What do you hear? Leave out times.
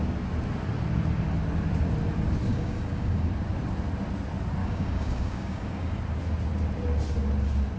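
Low-floor city bus heard from inside the passenger cabin.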